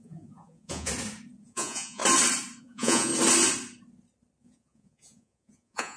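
Kitchen clatter of rummaging through cabinets and dishes: several loud bursts of knocking and rattling in the first four seconds, then one sharp knock about six seconds in.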